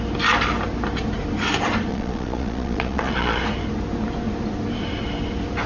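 A spoon tossing a chopped salad in a large bowl: four brief, soft scraping rustles at uneven intervals, with a couple of small clicks, over a steady low hum.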